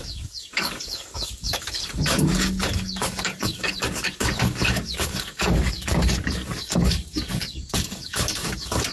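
Shattered windshield glass of a JCB 3DX Super backhoe loader crackling and crunching as it is pried out of the frame by hand, a rapid, irregular run of sharp cracks and clicks.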